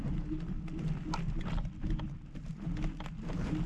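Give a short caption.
Riding noise from an MS Energy X10 electric scooter: steady wind and road rumble with rattles and knocks from bumps.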